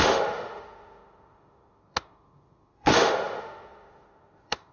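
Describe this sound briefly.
Unsuppressed 10.5-inch AR-15 pistol in 300 Blackout firing subsonic 220-grain Sierra MatchKing rounds.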